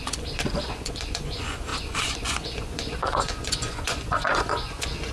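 Knife cutting papaya: a run of light, quick taps, with a few louder strokes a little past halfway.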